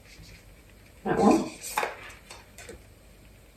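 Tarot cards being handled and drawn from the deck: soft slides and a few light clicks, the sharpest about one and a half seconds in. Just before it comes a brief voiced murmur.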